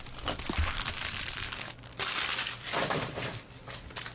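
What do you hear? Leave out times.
Foil trading-card pack crinkled and torn open by hand: irregular crisp crackling and ripping.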